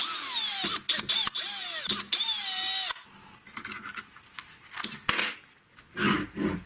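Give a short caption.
Power tool running in several separate bursts with short pauses between them, its pitch dropping off as it winds down after some of the bursts.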